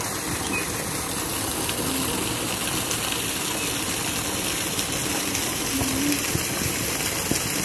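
Steady rush of running water, an even noise with no pauses.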